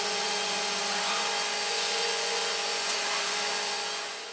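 Accu-Systems VXP multi-spindle CNC machine running, its spindle motors giving a steady whine and hum over a wide hiss; the sound stops abruptly near the end.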